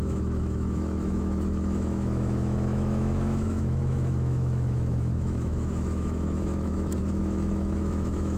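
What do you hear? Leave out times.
Yamaha MT-07's 689 cc parallel-twin engine pulling the bike along at speed.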